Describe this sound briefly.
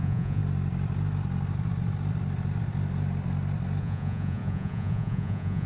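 Suzuki GSX-S1000F's inline-four engine idling steadily.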